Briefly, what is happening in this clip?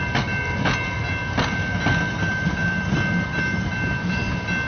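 Bilevel commuter coaches roll past a level crossing, their wheels clicking steadily over the rail joints, while the crossing bell rings on a steady note.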